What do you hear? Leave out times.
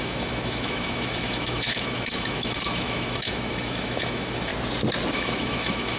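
Light, irregular plastic clicks and taps as the front cover of a Panasonic Lumix ZS19 compact camera is handled and pressed onto the camera body, a dozen or so short clicks scattered unevenly.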